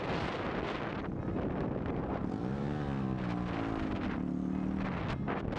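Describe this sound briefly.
Heavy wind buffeting on a microphone moving with a car at road speed, over road and engine noise.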